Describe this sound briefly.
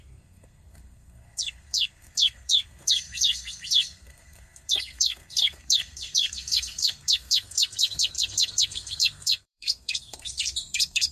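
Bar-winged prinia (ciblek) singing.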